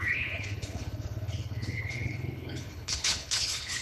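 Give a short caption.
White-rumped shama singing: a string of varied whistled phrases mixed with harsh clicking notes.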